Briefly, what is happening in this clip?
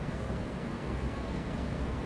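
Heavy diesel engines of a bulldozer and a dump truck at work, a steady low rumble.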